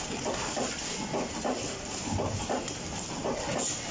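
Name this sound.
assembly line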